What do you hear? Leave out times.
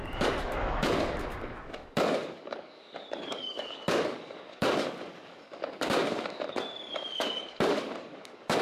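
Fireworks going off.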